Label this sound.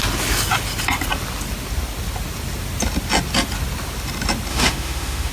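carving gouge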